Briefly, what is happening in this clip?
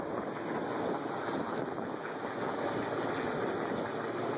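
Helicopter flying overhead, its rotor and engine noise a steady rushing, with wind on the microphone.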